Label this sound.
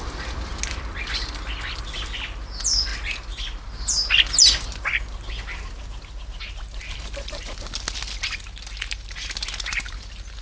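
starling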